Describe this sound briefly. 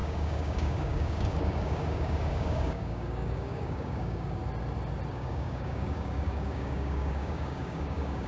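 Scania L94UB single-decker bus's five-cylinder diesel engine under way, heard from inside the rear of the saloon.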